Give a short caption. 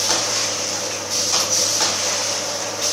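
Automatic vertical pouch packing machine running: a steady hum and hiss with frequent mechanical clacks as it forms, fills and seals snack pouches.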